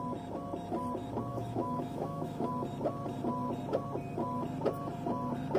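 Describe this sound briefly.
Dental milling machine grinding a porcelain block under a water spray.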